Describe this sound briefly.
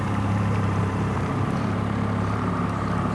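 Fishing boat's outboard motor running steadily at slow trolling speed, an even, unchanging hum.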